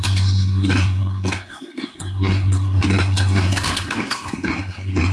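Kettle-cooked potato crisps crunching as they are chewed: an irregular run of short, sharp crunches over a steady low hum.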